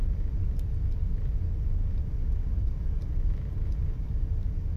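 Steady low machinery rumble with a faint constant hum, typical of a ship's running machinery below deck, with a few faint ticks.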